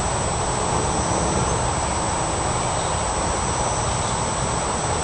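Steady outdoor background noise: a low rumble and even hiss with a thin, unchanging high-pitched tone over it, and no distinct events.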